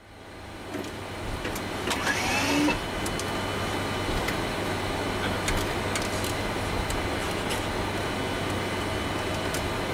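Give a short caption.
Flight-deck noise of a Boeing 747-400F taxiing.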